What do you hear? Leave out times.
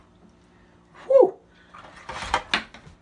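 Hot trussing wire being worked off a roasted chicken on a metal rack in a roasting pan.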